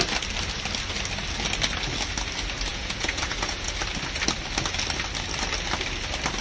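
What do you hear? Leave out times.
Steady rainfall pattering on garden foliage and grass: a dense, even hiss of countless small drop ticks.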